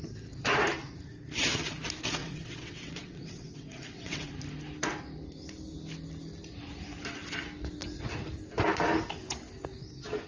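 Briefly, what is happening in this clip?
Small wood fire crackling in a metal grill tray: irregular sharp crackles and knocks, a few of them louder, over a faint steady background.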